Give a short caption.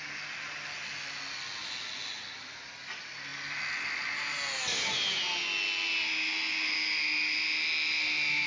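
Angle grinder with a polishing disc running against a stainless steel flat bar, a steady motor whine that sags a little under load.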